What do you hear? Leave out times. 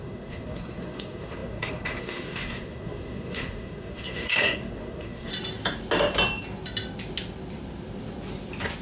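Brompton folding bike being folded by hand: scattered clicks, knocks and short metallic rattles from its hinges, clamps and frame.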